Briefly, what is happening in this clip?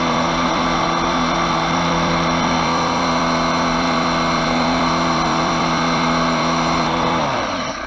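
Pressure washer running steadily, driving a rotary surface cleaner that is pushed over block paving.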